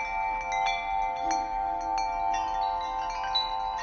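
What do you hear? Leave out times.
Chimes tinkling: many light strikes over a bed of sustained, overlapping ringing tones.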